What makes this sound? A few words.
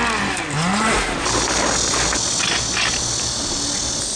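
cicada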